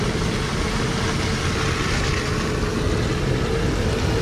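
Steady road and tyre noise inside a car driving along a snowy interstate, with a faint steady hum under it.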